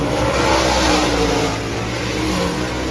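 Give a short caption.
A pack of dirt modified race cars running a heat race, engines revving hard through the turns.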